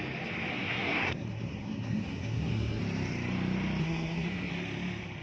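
A hiss builds for about a second and a half and cuts off suddenly. Then a motor vehicle engine runs, growing louder and fading again.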